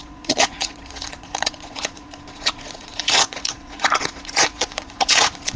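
A trading-card pack wrapper being torn open and crinkled by hand: a run of short crackles and rips, with one thump about five and a half seconds in, the loudest sound.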